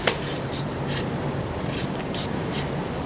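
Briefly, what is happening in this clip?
Small knife paring the skin off a raw carrot in short, irregular scraping strokes.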